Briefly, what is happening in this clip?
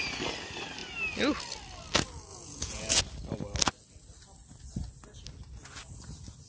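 Blade Fusion 550 electric RC helicopter landing and spooling down: its motor and rotor whine falls steadily in pitch.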